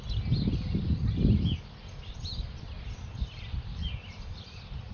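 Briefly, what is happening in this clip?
Songbirds chirping and calling in many short notes throughout, over wind rumbling on the microphone.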